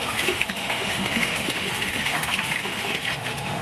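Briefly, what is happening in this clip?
Tap water pouring into a steel bowl of small river fish and shrimp in a stainless-steel sink, splashing as hands rinse them, a steady gush with small splashes through it.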